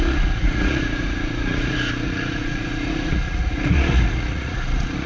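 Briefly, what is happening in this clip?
Dirt bike engine running along a trail, the throttle opening and closing so the engine note keeps rising and falling.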